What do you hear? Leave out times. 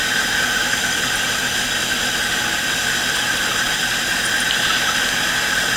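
Steady background hiss with a faint, constant high whine, and no growling or yapping from the puppy standing out.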